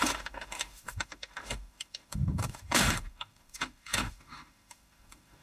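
Plastic steering-column trim on a BMW E46 being pried off with a plastic pry tool: a run of small clicks and scrapes, with one sharp snap about two and a half seconds in as a trim latch pops loose.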